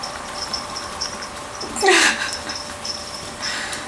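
A cat gives a single short meow about halfway through, falling in pitch, over a quiet room background.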